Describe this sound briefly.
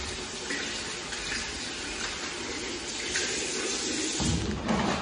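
Water running steadily from a washbasin tap over hands being washed in the sink.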